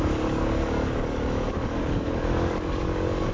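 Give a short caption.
Suzuki DR650's single-cylinder four-stroke engine pulling in gear, its pitch rising slowly as the bike accelerates, under heavy wind rumble on the microphone.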